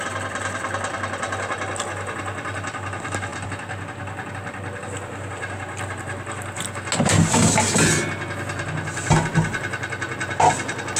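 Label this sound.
air fryer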